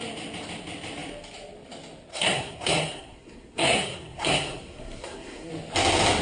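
Four sharp shots in two pairs, each pair about half a second apart, typical of airsoft guns firing in a game. From about five and a half seconds in, a steady rushing noise comes up.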